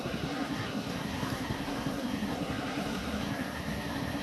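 Stick-welding arc crackling as a joint in a sawmill bandsaw blade is welded, over the steady drone of an engine running throughout, which is the loudest sound.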